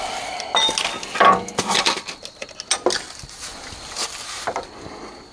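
Metal clinks and clanks of tools and parts being handled: a cluster of sharp knocks, the loudest about one and a half seconds in, thinning to a few faint taps.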